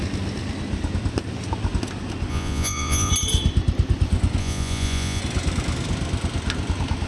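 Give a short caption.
Bajaj Pulsar 150's single-cylinder engine idling, its exhaust pulsing evenly out of a silencer fitted with a small chrome tip insert meant to deepen the note.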